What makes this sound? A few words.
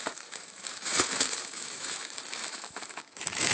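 bubble wrap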